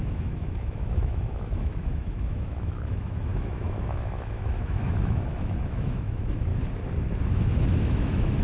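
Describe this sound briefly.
Super Puma twin-turbine helicopter's rotor and turbines running close by, a dense steady rumble.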